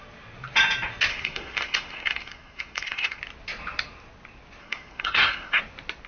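Scattered light clicks and knocks as cake batter is poured from a bowl into a parchment-lined baking pan, with one louder knock about five seconds in.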